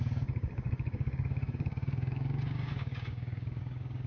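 Small motorcycle engine running steadily as the bike rides off carrying two people, growing gradually quieter as it moves away.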